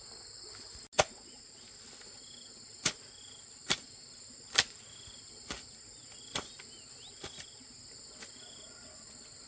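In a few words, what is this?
insects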